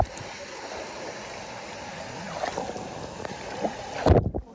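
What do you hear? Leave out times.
Swimming-pool water sloshing and splashing right at the microphone, with several sharp splashes.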